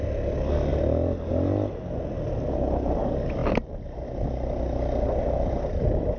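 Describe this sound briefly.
Dirt bike engine running under load on a trail ride, its revs rising and falling as the throttle opens and closes, with wind buffeting the microphone.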